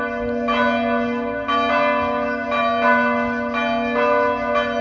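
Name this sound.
church bells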